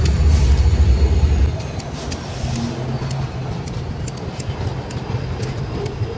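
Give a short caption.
EMD SD70M diesel-electric locomotives with 16-cylinder two-stroke engines passing close by, a loud steady low engine drone under rapid clicking of wheels over the rail joints and a thin high wheel squeal.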